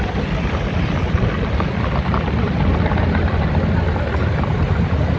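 Steady low rumble of motor scooter engines and street traffic close by, with no firecracker bangs.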